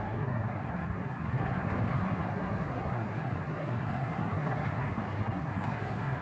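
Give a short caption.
Steady low rumble of ship engines across the water as a large passenger ship manoeuvres away from the quay with a tugboat alongside.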